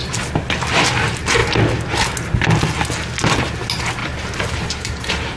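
Hands kneading a firm samosa dough of flour, oil, salt, warm milk and water in a plastic bowl: irregular thumps and squishes as the dough is pressed and folded. The dough is nearly done, firm enough that it no longer sticks to the hands.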